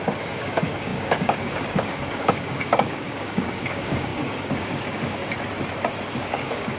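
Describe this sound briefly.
Rotary cube-pressing machine running: a steady mechanical noise with irregular sharp clicks and clacks from its turning turret as it presses and ejects cubes.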